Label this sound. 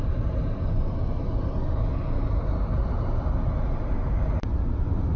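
car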